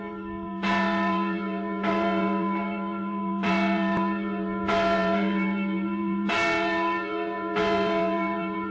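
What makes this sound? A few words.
church bell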